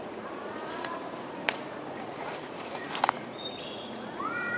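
Cats yowling at each other in a standoff: a faint drawn-out wavering yowl in the first second or so, a few sharp clicks, then a loud yowl that rises in pitch starts near the end.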